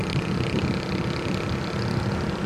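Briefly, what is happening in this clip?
Honda Astrea Grand's small single-cylinder four-stroke engine running steadily at cruising speed, with road noise.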